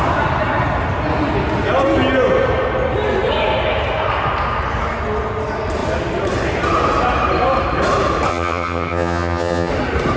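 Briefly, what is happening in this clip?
Pickleball paddles striking a hard plastic ball.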